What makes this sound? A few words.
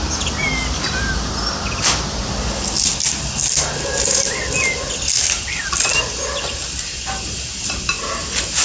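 herb stems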